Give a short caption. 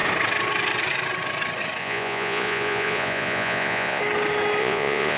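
Passenger train carriages rolling past close by, a steady loud rumble and rattle of wheels on rail.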